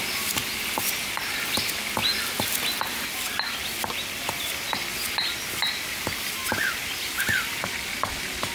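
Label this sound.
knife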